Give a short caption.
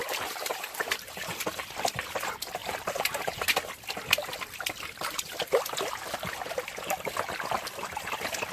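Shallow water trickling along a concrete channel, with many small splashes as golden retrievers wade through it.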